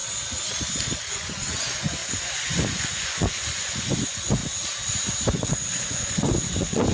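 Small quadcopter drone hovering low, its propellers giving a steady high-pitched whine. Irregular low rumbling gusts of wind on the microphone come and go, busiest in the last few seconds.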